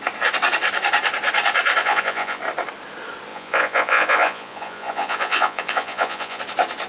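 Red-brown coloured pencil scratched rapidly back and forth over embossed brick-textured sheet, about ten quick strokes a second. It comes in spells with short pauses, the longest about two and a half seconds in. This is the light, uneven first coat of colour on the model brickwork.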